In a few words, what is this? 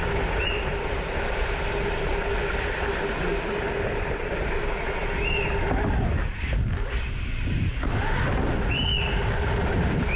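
wind noise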